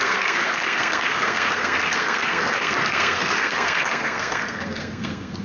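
Audience applauding, steady at first and dying away about four and a half seconds in.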